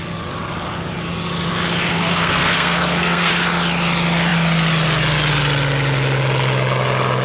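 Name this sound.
aircraft engine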